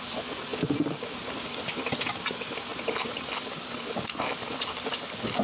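Close-miked crunchy chewing of broccoli and breaded fried food, with irregular wet crackles and crunches throughout.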